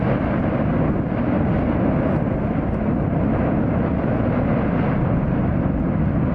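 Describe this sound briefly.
Dubbed-in crater ambience.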